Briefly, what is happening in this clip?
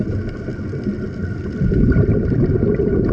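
Scuba regulator breathing underwater.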